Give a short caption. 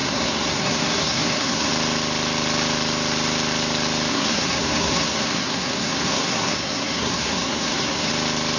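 Small engine-driven water pump running steadily at a constant speed, pumping water out of a pond, with its discharge jet gushing out of the outlet hose.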